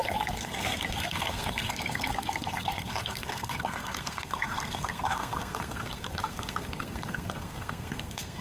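Liquid poured from a bottle into a metal camping mug, a steady trickling glug, over a campfire crackling. A sharp click near the end.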